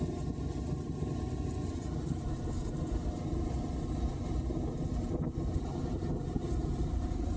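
Motorcycle engine running steadily at low road speed over cobblestones, with a rough rumble from the tyres on the cobbles and wind on the microphone.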